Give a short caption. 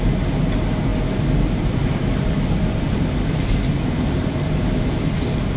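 Schindler lift car travelling in its shaft: a steady low rumble with a faint steady hum.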